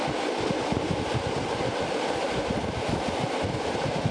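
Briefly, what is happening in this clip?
EN57 electric multiple unit running at speed, heard on board: a steady rumble of wheels on rails with irregular knocks from the track and a faint steady high tone.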